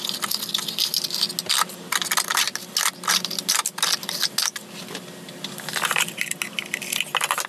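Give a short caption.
Hands handling paper slips and sticker sheets: crinkling, rustling and light tapping in many short, irregular bursts.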